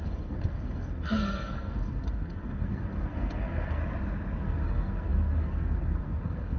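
Car cabin noise while driving slowly: a steady low engine and road rumble, with one brief high-pitched sound about a second in.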